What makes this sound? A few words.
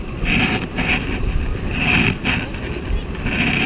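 paddle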